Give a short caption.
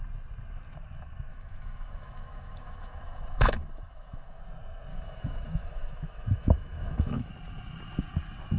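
Muffled underwater sound picked up by a camera in a waterproof housing: a steady murky wash of water noise with irregular low knocks and bumps against the housing.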